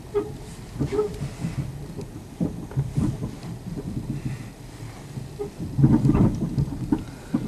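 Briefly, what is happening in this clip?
Inside a car creeping along at low speed while towing a trailer: steady low engine and road noise from the cabin.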